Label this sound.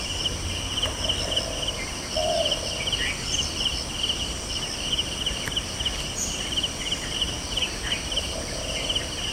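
insects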